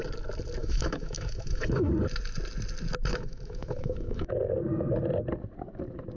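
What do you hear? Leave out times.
Water gurgling and sloshing around an underwater camera, with many short knocks and clicks.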